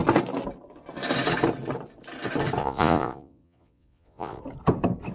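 Rusty steel tie-down chain rattling and clinking as it is pulled loose and piled on a wooden trailer deck, in four jangling spells with a short pause before the last.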